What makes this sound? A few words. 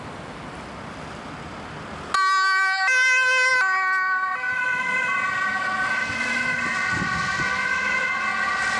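ambulance siren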